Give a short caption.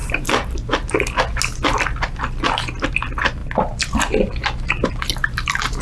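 Close-miked eating sounds of a giant oyster being bitten and chewed: a dense, irregular run of wet clicks and crunchy crackles.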